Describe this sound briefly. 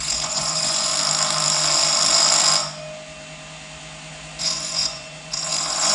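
Woodland Mills blade sharpener's grinding disc spinning with a steady motor hum while a whetstone is pressed against it, dressing the disc's square edge toward the rounded profile of the blade's teeth.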